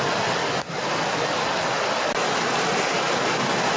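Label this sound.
rain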